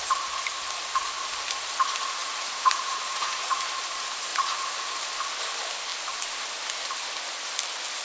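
Steady rain falling, with separate drops landing sharply now and then.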